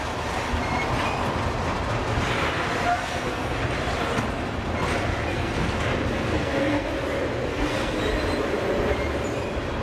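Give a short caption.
Tank cars of a long freight train rolling past close by: a steady rumble and clatter of steel wheels on the rails.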